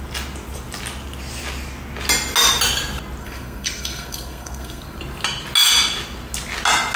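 Metal forks clinking and scraping against ceramic dinner plates, with a few sharp clinks about two and a half seconds in, the loudest near six seconds, and two more near the end.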